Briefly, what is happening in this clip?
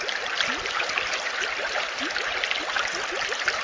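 Bubbling water: a steady stream of small bubbles, many quick rising blips over a constant watery hiss.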